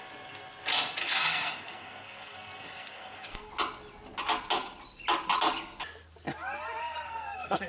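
Scattered clicks and metallic knocks of hand-tool work on the sawmill's roller-chain drive, with one sharp burst about a second in.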